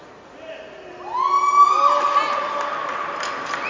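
Spectators' long drawn-out shouts of encouragement during a bench press attempt. Voices rise into high held notes about a second in and keep going, with another higher shout starting near the end.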